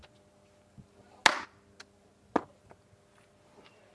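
Several sharp smacks or knocks, the loudest about one and a half seconds in and another about a second later, with a few fainter clicks between, over a steady low hum.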